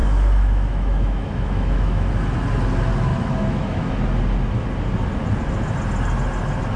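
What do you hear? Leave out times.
TransPennine Express Class 185 diesel multiple unit pulling out of the platform.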